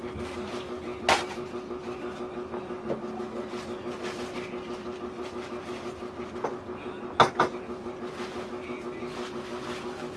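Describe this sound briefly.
A steady household hum, with a few sharp knocks of things being handled and set down on a table.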